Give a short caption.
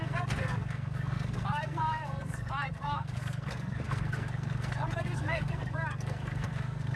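A woman talking over the steady low drone of a moving tuk-tuk.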